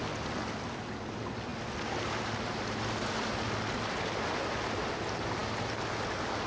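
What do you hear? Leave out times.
Steady rushing and churning of water from a motor yacht's wake and surf in the inlet, with a low engine hum underneath.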